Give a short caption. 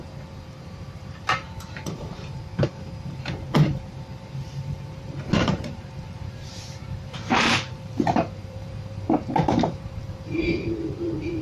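Scattered clicks and knocks of wire connectors being pulled from a CRT TV's chassis board and the board being handled and turned over.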